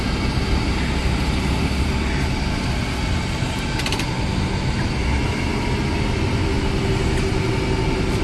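Steady drone of a Scania semi-truck's engine and tyres, heard from inside the cab as it drives down a winding mountain grade.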